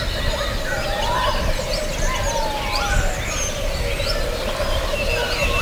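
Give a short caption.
A forest bird chorus: many birds chirping and trilling, overlapping all the time, over a steady low drone.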